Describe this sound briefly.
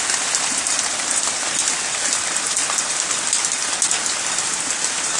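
Steady rain falling on garden plants: an even hiss with scattered sharp taps of single drops.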